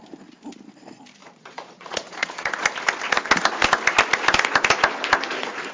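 Audience applause: a few scattered claps at first, building into full, steady clapping about two seconds in.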